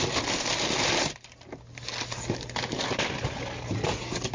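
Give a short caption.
Cardboard shipping box being opened and rummaged.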